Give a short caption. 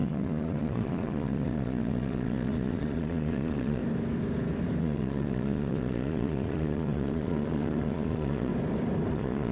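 A boat engine running with a steady low drone.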